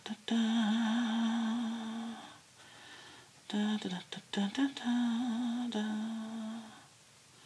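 A woman humming to herself in two short phrases, each a few quick notes followed by a long, slightly wavering held note, with a pause of about a second between them.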